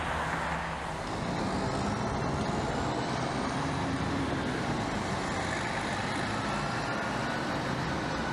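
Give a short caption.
Road traffic.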